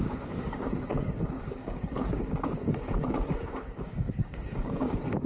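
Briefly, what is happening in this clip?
Hardtail mountain bike descending fast over dirt and rock: tyres rolling and crunching on the trail, with the bike rattling and knocking steadily over the bumps and rocks.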